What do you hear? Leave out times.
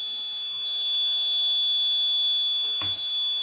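Buzzer on an alcohol-detector circuit board sounding a steady, high-pitched alarm tone, signalling that alcohol has been detected and the engine is locked off.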